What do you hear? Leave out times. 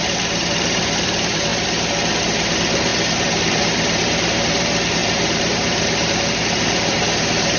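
Circular sawmill running steadily, its engine and spinning blade holding a constant pitch and level throughout.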